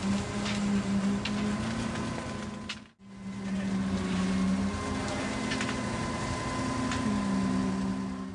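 Job-site sound of high-frequency internal concrete vibrators running: a steady machine hum that shifts slightly in pitch, with scattered metallic clicks and knocks. The sound breaks off briefly about a third of the way in.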